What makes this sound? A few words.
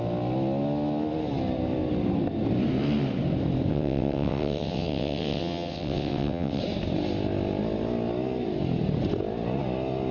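dirt bike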